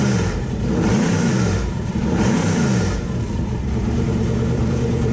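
LS V8 engine revved three times, then settling to a steady idle a little over two and a half seconds in.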